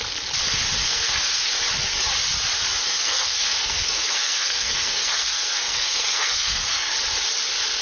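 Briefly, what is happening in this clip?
Chicken pieces sizzling in hot oil in a kazan.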